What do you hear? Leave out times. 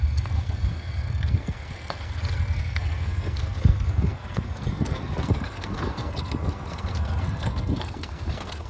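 Clydesdale horses' hoofbeats on soft ploughed soil as a team pulls a horse-drawn plough, with scattered knocks and clinks of harness chains and plough, over a steady low rumble.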